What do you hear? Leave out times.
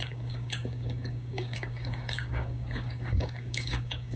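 A person chewing and biting into fried chicken wings close to the microphone: faint, scattered wet mouth clicks and crunches over a steady low hum.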